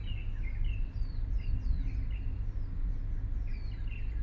梗枋漁港, Yilan County - Fish Port
Fish Port, Traffic Sound, Birdsong sound, Hot weather